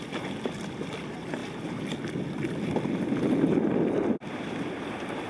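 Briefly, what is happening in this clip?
Wind buffeting the microphone over water noise around a boat on choppy water. It swells a little.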